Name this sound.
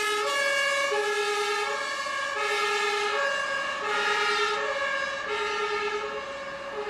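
siren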